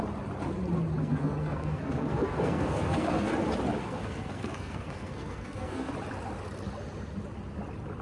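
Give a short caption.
Wind on the microphone and sea water lapping at shoreline rocks.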